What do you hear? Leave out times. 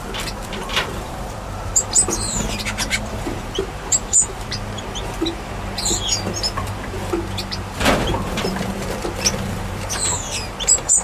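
Small aviary finches chirping with short, scattered high calls and quick sweeping notes, with brief wing flutters and sharp clicks from birds landing on perches and nest boxes. A faint steady low hum sits beneath.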